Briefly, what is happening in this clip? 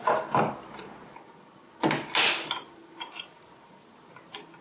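Cable leads and plastic connectors clicking and rattling against the HP ProDesk 600 G2 SFF's steel case as front-port and power cables are routed and plugged into the motherboard. Irregular separate clicks and clacks.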